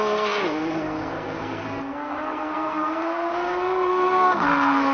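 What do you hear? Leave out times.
Racing car engine under hard acceleration.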